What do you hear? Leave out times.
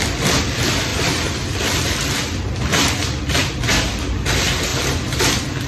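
Black flower-wrapping paper rustling and crinkling in irregular bursts as the sheets are handled and folded.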